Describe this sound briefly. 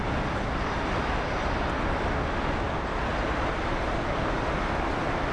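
Jet aircraft engines running at an airport: a steady, loud rushing noise with no clear pitch.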